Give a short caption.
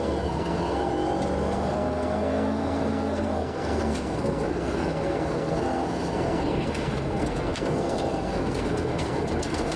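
Rally car engine at hard load on a gravel stage, its pitch climbing and dropping through gear changes.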